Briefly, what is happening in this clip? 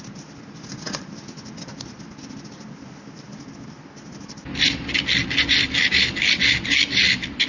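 Fast back-and-forth abrasive rubbing by hand on a part of an old manual meat grinder.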